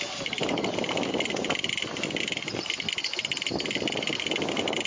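Boat under way at sea: a steady mix of engine noise and water rushing along the hull, with wind on the microphone.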